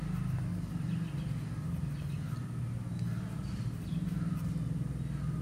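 Steady low rumble of background noise, with faint, scattered bird chirps over it.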